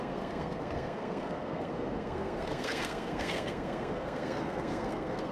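River current rushing and swirling over rocks in the shallows, a steady wash of moving water. A few brief sharp splashy sounds come about three seconds in.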